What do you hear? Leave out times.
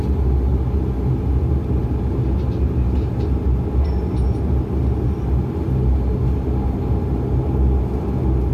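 Cabin noise of a Dash 8 Q400 turboprop airliner's twin Pratt & Whitney PW150A engines and propellers during taxi onto the runway.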